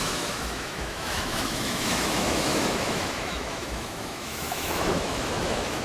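Black Sea surf breaking on a pebble shore, a steady wash of water that swells and falls in surges every two to three seconds, with wind buffeting the microphone.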